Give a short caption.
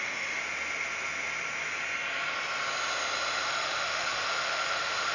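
Heat gun blowing steadily while shrinking heat-shrink tubing over soldered wire joints.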